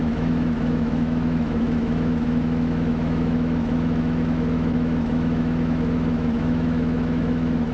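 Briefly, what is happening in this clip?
Petrol lawnmower engine being pull-started on its recoil starter.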